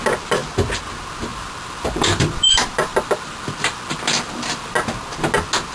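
Scattered knocks, clicks and rustles of someone moving about and reaching under a door to retrieve a small plastic toy arrow, with the loudest knocks a little past one and a half seconds in and a short squeak about two and a half seconds in.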